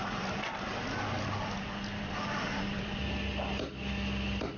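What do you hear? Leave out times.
Woodworking shop sounds: a handful of sharp knocks of tools and hammer on wooden workpieces.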